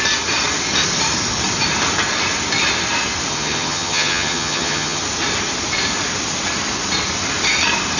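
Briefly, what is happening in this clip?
Gas burner flames hissing steadily on a glass beaker making machine, over the machine's irregular light clicks and clinks of metal and glass, with a few louder knocks.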